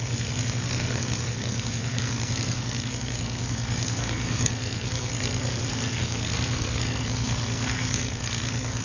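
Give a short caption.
Piston-engined warbird fighters taxiing at low power, led by an F4U Corsair's big radial engine and propeller running close by.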